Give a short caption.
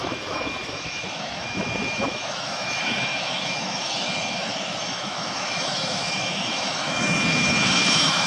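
CF-18 Hornet's twin General Electric F404 turbofans at taxi power.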